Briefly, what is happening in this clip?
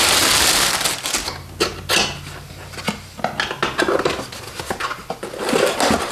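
Plastic wrapping and cardboard packaging crinkling and rustling as appliances are unboxed and handled, with scattered knocks and taps.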